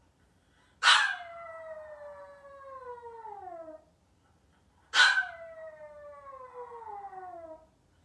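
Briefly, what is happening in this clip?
Maltese dog howling.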